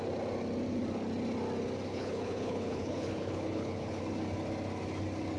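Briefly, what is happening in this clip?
Compost and grass chopper running steadily, its engine driving the chopping rotor at a constant speed.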